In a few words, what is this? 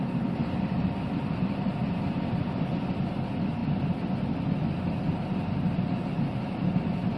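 car interior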